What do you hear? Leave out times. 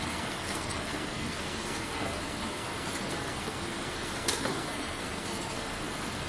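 Two-color offset printing press running with its inking rollers turning: a steady mechanical noise, broken by a few sharp clicks.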